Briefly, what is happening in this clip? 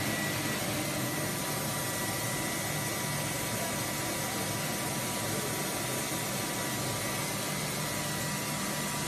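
Cascade plastic pelletizing line running.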